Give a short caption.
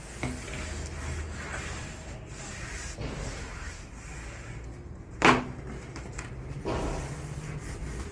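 Hands rubbing and pressing velvet cloth onto a projection-screen frame, pressed down so no air bubbles stay under the velvet, with a few light knocks of handling.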